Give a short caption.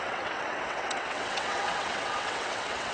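Heavy monsoon rain falling steadily, an even hiss of rain on the ground and track ballast.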